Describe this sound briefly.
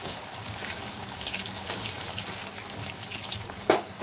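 Sabudana-and-potato vadas deep-frying in oil in a kadhai over a medium flame, with a steady crackling sizzle.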